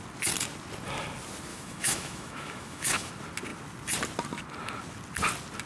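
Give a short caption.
Flint and steel struck again and again to throw sparks onto tinder.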